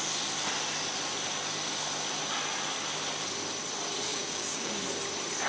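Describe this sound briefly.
Steady hiss of a foil and foam laminating line running, with sheets passing over its rollers and a thin steady high whine.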